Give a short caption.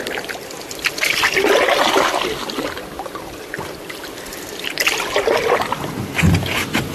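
Wooden canoe paddle strokes in calm lake water.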